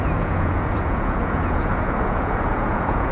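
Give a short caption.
Steady outdoor town ambience: an even low rumble and hiss, with no clear single event standing out.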